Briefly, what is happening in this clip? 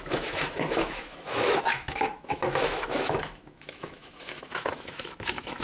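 Cardboard box being opened and handled, with paper rustling and crinkling as a folded instruction sheet is lifted out and unfolded.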